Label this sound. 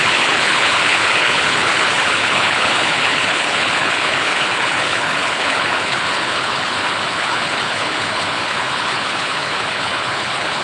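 rain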